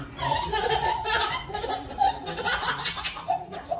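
A baby laughing hard in short repeated bursts of giggles.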